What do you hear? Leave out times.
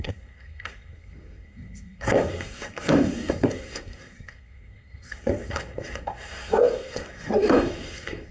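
Blind slats clacking and knocking against each other, with rubbing, as a microfibre dust mitt is wiped along them.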